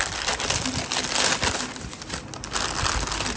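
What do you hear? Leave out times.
Packaging crinkling and rustling as it is handled and opened, in irregular spells that come and go.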